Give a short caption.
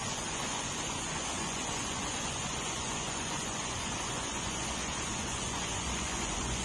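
Heavy rain falling steadily on a grassy lawn and garden, an even, unbroken hiss of many drops. A steady high-pitched tone sits above the rain.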